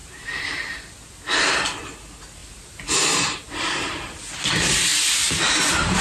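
A man breathing hard, out of breath after a set of push-ups: a few heavy, noisy breaths a second or two apart, with a longer stretch of breathing near the end.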